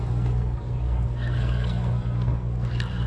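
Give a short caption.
Boat engine running steadily in a low hum, with wind and water noise over it and short clicking sounds now and then.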